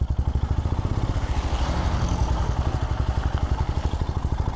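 Motorcycle engine running steadily under way, a rapid, even putter.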